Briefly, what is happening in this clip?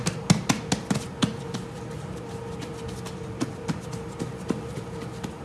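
Hands patting and pressing bread dough flat on a granite countertop: scattered soft pats and small taps in irregular clusters, over a faint steady hum.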